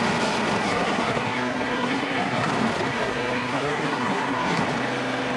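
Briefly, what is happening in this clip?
Compact tractor engine running steadily under load, driving a Baumalight 1P24 PTO stump grinder whose cutting wheel chews through mimosa stumps.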